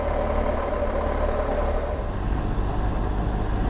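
BMW R1200GS boxer-twin motorcycle cruising steadily on the road, its engine running under a heavy, unbroken rush of riding wind and road noise.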